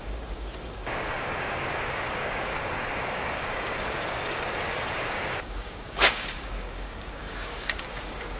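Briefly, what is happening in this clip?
Outdoor lakeside ambience with flying insects buzzing.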